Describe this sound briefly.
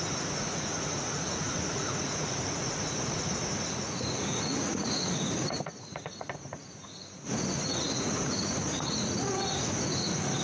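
Chorus of insects.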